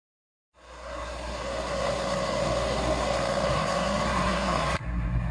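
Espresso machine's pump humming steadily while a shot pours. It starts about half a second in, swells briefly, holds steady, and cuts off abruptly about four and a half seconds in.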